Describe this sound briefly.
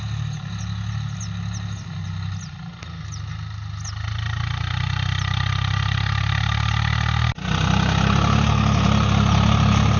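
Swaraj 742 FE tractor's three-cylinder diesel engine running steadily under load while it pulls a tined implement through ploughed soil.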